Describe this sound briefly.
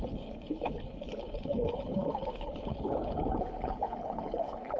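Muffled underwater water sounds through a GoPro's waterproof housing.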